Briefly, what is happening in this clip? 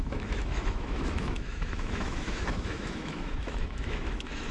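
Wind rushing over an action-camera microphone, mixed with mountain-bike tyres rolling fast over gravel and dirt and the rattle of the bike on rough ground.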